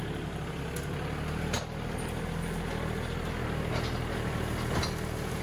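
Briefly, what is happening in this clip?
Kubota L4018 tractor's diesel engine running steadily under load while cutting a firebreak.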